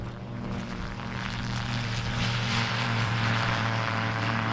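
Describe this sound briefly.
AutoGyro Calidus autogyro's four-cylinder Rotax engine and pusher propeller running at takeoff power as the aircraft lifts off and climbs.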